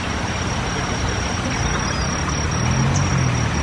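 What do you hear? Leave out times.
Rural outdoor ambience: a steady hiss with a thin, high, steady whine and two short trills of rapid high ticks.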